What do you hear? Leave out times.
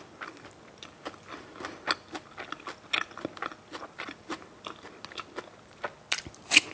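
A person chewing and crunching food at close range.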